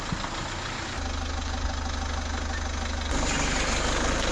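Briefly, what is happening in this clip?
Car engine running and a car driving past close by, heard in a few short cut clips.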